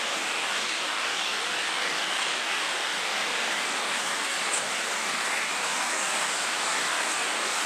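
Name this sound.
stream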